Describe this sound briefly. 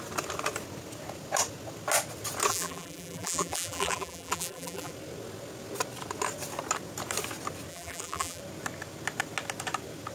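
Keys of a mechanical computer keyboard being pressed: irregular clacking keystrokes, some in quick runs.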